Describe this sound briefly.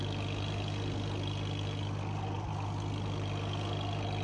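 Farmall H tractor's four-cylinder engine running steadily at a constant speed, heard from the driver's seat close behind the exhaust stack.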